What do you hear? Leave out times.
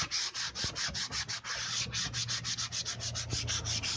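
Hand-sanding a bare wooden door with sandpaper wrapped on a sponge pad, quick back-and-forth strokes smoothing the wood surface.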